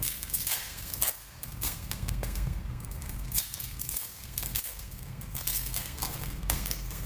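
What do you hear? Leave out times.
Plastic-and-foil trading card pack wrappers being torn open and crinkled by hand, a run of many short crackles and rustles.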